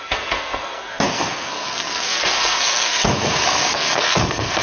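Aerial fireworks shells bursting: a few scattered bangs, a loud one about a second in, then a quick run of bangs near the end over a rising hiss.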